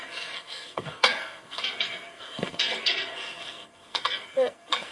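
Trampoline springs jangling and creaking as someone bounces on the mat, with a couple of sharp landing thuds.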